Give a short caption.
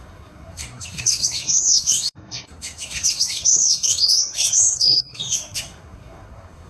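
Sayaca tanager singing.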